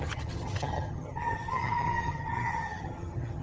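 A faint, drawn-out call of a fowl, lasting about a second and a half and starting a little before the middle, over low background hiss.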